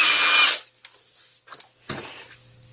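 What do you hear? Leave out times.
DeWalt 20V XR cordless drill boring a hole into a wooden lamp base.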